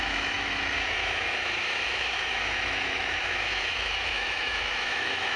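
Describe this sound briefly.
Power buffer running steadily, its pad polishing compound into freshly painted car paint, with a whine that wavers a little in pitch.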